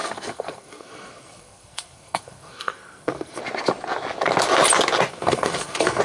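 Scissors snipping at the end of a cardboard toy box, a few sharp clicks with quiet between. From about two and a half seconds in, cardboard and plastic packaging scraping and crinkling as the box end is pried open, busiest about halfway through.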